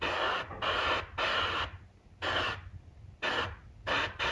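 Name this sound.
airbrush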